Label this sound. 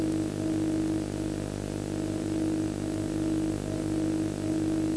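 drone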